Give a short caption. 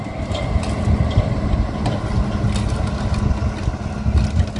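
A truck engine running nearby.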